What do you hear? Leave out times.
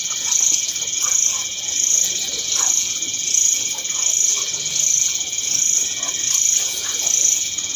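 Chorus of night insects such as crickets.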